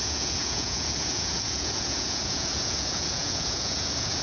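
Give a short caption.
Water fountain: rings of vertical jets shooting up and splashing back into the pool, a steady rush of falling water.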